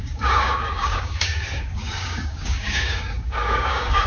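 A man breathing hard and rhythmically, deep into a long set of kettlebell half snatches, with a forceful breath every second or so. There is a single sharp click about one and a half seconds in.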